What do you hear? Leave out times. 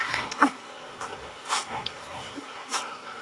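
Golden retriever puppy about two weeks old sucking milk from a bottle nipple: repeated wet clicking and smacking sucks, with a few short squeaks and whimpers between them.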